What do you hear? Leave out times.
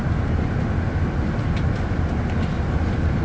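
Steady low engine rumble heard inside a stopped bus, its engine idling.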